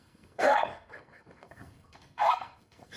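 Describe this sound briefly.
Two men laughing hard.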